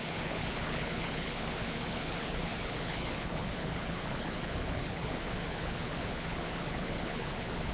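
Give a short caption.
Heavy typhoon rain falling steadily on trees and rooftops: an even, unbroken hiss.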